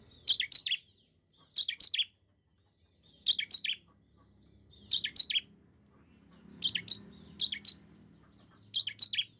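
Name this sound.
prinia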